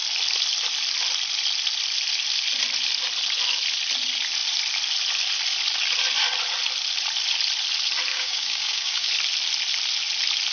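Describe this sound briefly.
Trout frying in hot oil in a skillet, a steady sizzle.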